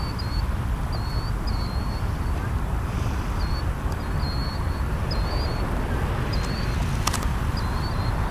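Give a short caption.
Jet engines of a McDonnell Douglas MD-80 at takeoff power, a steady low rumble as the airliner rolls down the runway and lifts off.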